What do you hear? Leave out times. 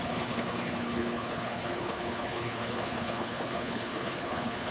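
Class 66 diesel-electric freight locomotive, with its EMD two-stroke V12 engine, running steadily past at the head of a train of coal hopper wagons. A constant engine drone with a steady whine sits over the low rumble of the wheels and wagons rolling on the rails.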